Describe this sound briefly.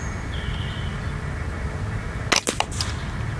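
Smith & Wesson M&P 15-22 .22LR semi-automatic rifle firing.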